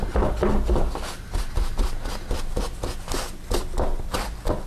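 A paper towel dabbed and rubbed by gloved hands over resin-wetted fiberglass cloth on a model airplane wing, blotting up excess resin: a run of soft, irregular taps and rustles.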